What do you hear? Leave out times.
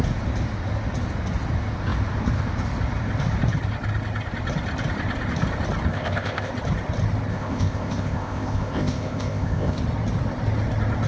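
Class 47 diesel locomotive's Sulzer V12 engine running with a steady low hum as it pulls a train slowly away.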